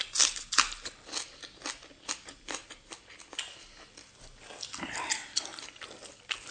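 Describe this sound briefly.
Close-miked chewing and biting of food: a dense run of crisp crunches, with raw cucumber slices among what is being bitten and chewed.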